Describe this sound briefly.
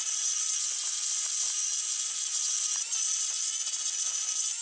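Handheld rotary tool with a sanding drum running at high speed, sanding Bocote wood handle scales. A steady high whine with a hiss of abrasion dips briefly in pitch several times as the drum is pressed into the wood.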